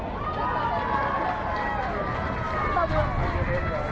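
Several indistinct voices calling out and talking over one another across an open ball field, with no clear words.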